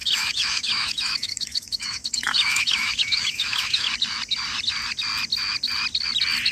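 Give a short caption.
Asian green bee-eater nestlings begging: fast trains of short chirps that stop and start again several times.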